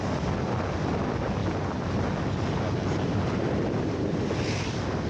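Loud, steady wind buffeting a microphone on a moving motorcycle, a deep rushing rumble that covers any engine or tyre sound.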